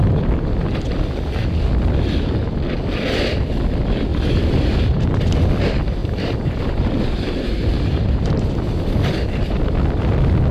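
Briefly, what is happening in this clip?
Heavy wind buffeting on the microphone of a snowboarder moving downhill, a continuous low rumble, with the snowboard's edges scraping and hissing over packed, tracked snow in irregular bursts.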